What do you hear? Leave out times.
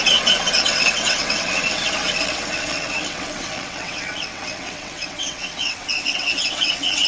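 Crawler bulldozer moving, its steel tracks squealing in repeated high-pitched bursts over the steady running of its diesel engine.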